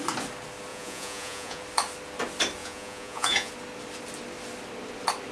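A few light clicks and taps as a person shifts on a padded treatment table, over a steady electrical hum.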